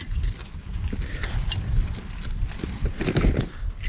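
Handling of a small folding gas canister stove: a few light clicks as its metal pot-support arms are moved, over a low wind rumble on the microphone.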